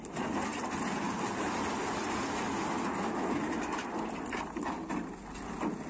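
A tipper truck's raised bed tipping out a load of rocks, which slide and tumble out in a steady rumbling clatter of many small knocks, with the truck's engine running.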